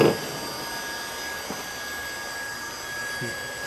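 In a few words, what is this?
room hum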